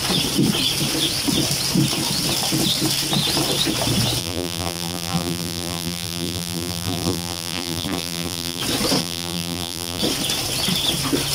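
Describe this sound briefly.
A crowded brood of ducklings peeping all at once, a dense, unbroken chorus of high cheeps, with scattered soft knocks.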